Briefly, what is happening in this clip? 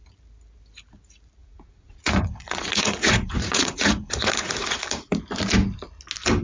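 Glossy slime mixed with clay being stretched, folded and pressed by hand: a quick run of sticky clicks, pops and crackles.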